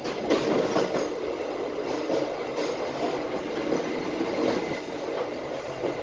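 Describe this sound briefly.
KA Bengawan passenger train running on the rails: a steady rolling rumble with a hum underneath, and wheels clacking sharply over rail joints and turnouts several times.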